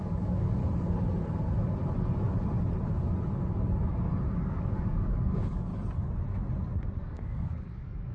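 Car driving along, its engine and road noise heard from inside the cabin as a steady low noise.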